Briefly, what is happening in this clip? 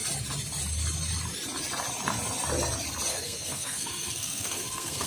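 Steel ladle stirring and clinking faintly in a pot of simmering dal sambar, over a steady hiss.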